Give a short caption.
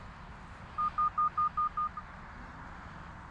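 Radiodetection RD8200 locator receiver beeping as it picks up the tracing signal on a ductile iron water main.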